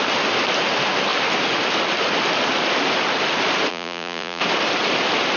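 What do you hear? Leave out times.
Steady rushing of a nearby stream, an even hiss that holds level throughout without gusts or breaks.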